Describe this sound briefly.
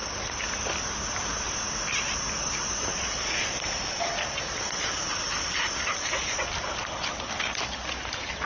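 Footsteps crunching on a gravel path, with a few sharp clicks.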